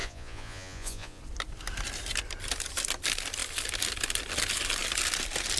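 Thin plastic grocery bags rustling and crinkling as they are handled, with scattered clicks and knocks. The crinkling grows louder in the second half, over a low rumble.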